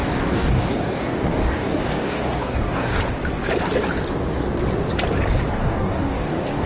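Small surf waves washing over flat sand, with wind rumbling on the microphone. A few seconds in, a hand splashes in the shallow wash several times.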